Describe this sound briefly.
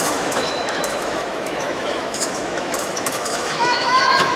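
Épée bout in a large hall: fencers' feet stamping on the metal piste and sharp clicks of blade contact.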